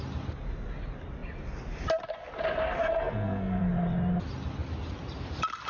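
A two-piece composite USSSA baseball bat hitting pitched balls: two sharp cracks about three and a half seconds apart, each with a brief ring.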